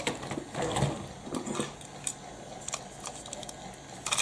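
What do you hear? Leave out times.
Battery-powered Plarail toy train running.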